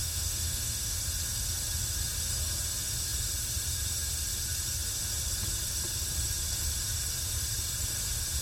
Cerro Sombrero, Región de Magallanes y de la Antártica Chilena, Chile - storm log - gas meter box
gas meter box, wind (outside) SW 19 km/h
Cerro Sombrero was founded in 1958 as a residential and services centre for the national Petroleum Company (ENAP) in Tierra del Fuego.